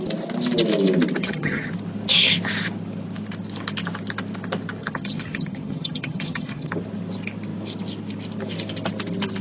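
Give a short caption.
Close-miked chewing of a breaded red-bean croquette with whipped cream: many small soft clicks and crackles of mouth and crust, over a faint steady hum.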